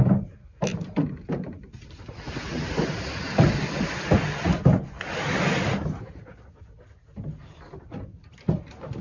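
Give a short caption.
Handling noise from unloading and carrying packages of deer meat: scattered knocks and thumps.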